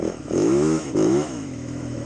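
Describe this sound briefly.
Dirt bike engine being ridden.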